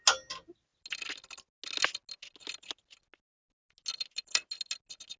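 Light metallic clicks and scrapes in short scattered runs as a black chrome Toyota Tundra exhaust tip and its clamp are handled and worked into position on the tailpipe.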